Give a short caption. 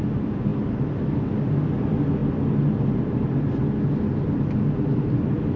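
Steady road and tyre rumble inside the cabin of an Opel Mokka-e electric car driving at town speed. It grows slightly louder as the car speeds up, with a few faint clicks.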